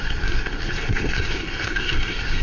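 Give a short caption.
Mountain bike rolling fast along a lane, heard from a rider-mounted action camera: wind buffeting the microphone in gusts, tyre and drivetrain noise with a steady high buzz, and scattered rattling clicks as the bike goes over bumps.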